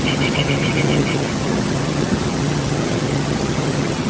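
Steady hiss of an old lecture recording in a pause between sentences. A short, rapid, high-pitched beeping of two tones together runs for about the first second, then stops.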